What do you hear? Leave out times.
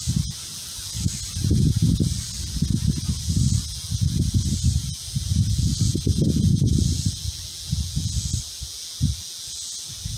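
Outdoor field ambience: a steady high hiss of summer insects from the trees, broken by clusters of loud, low, irregular rumbles of wind buffeting the microphone, with quieter stretches in between.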